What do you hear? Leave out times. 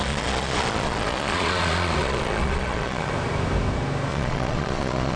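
Road traffic: motor vehicle engines running steadily.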